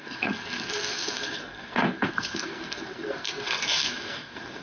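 Mouth noises of dry Weetabix being chewed in a timed eating race: muffled munching with short breathy huffs of air, and a few sharp clicks about two seconds in.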